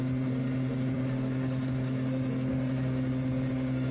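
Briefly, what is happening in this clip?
Piaggio Ape 50's small two-stroke engine running at a steady cruising speed, a constant low drone.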